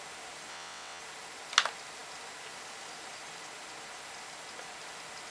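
A single short click from a netbook's touchpad button, about one and a half seconds in, over a faint steady hiss.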